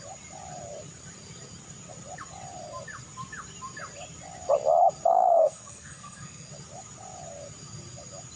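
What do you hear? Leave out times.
Spotted doves cooing.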